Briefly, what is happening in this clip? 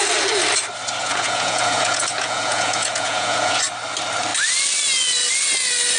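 Angle grinder with a flap disc sanding and shaping wood.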